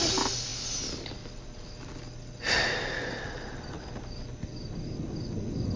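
A man's heavy breathing: two noisy breaths, one about half a second in and another about two and a half seconds in, over a faint steady hum. A low drone swells near the end.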